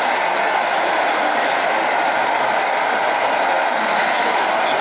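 Steady whirring hiss of a 1/14-scale RC hydraulic excavator's electric pump running while the excavator digs and loads grit, with a faint high whine over it.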